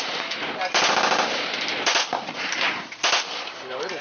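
Stechkin APS machine pistol firing 9x18mm Makarov on full auto, in five short bursts about a second apart; the longest burst comes about a second in.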